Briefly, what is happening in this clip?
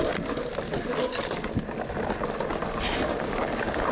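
Mountain bike being ridden along a muddy trail: wind noise on the microphone over tyre noise, with frequent knocks and rattles from the bike.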